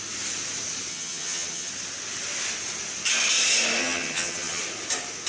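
Wheat-chip snack extrusion line machinery running steadily with a constant hum and hiss. About three seconds in there is a brief louder rustling clatter, then a few sharp clicks, as a hand scoops puffed chips from the collecting tray.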